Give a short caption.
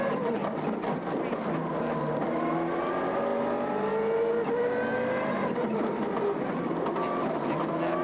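Subaru rally car's turbocharged flat-four engine heard from inside the cabin, revving hard and climbing in pitch through each gear.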